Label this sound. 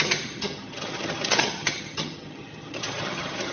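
sewing machine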